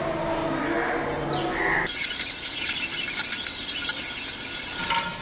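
Metal basin hanger bolts being screwed by hand into plastic wall plugs (rawl plugs) in a tiled wall. A faint squeak runs for about two seconds, then scratchy clicking of the threads turning in the plugs.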